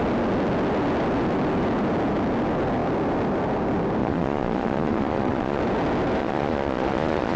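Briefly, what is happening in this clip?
Loud, steady rush of air over the onboard camera of a SkyCruise 2400 RC model plane in flight, mixed with its brushless electric motor and folding propeller running.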